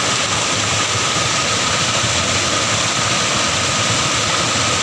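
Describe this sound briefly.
Small waterfall and swollen stream rushing steadily: an even, unbroken wash of water noise.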